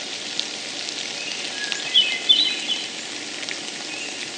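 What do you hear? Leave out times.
Hermit thrush singing.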